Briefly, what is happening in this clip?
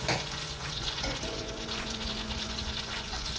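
Melting butter sizzling and bubbling steadily in a frying pan on low heat, growing slightly louder. Chopped garlic is pushed off a knife into the pan.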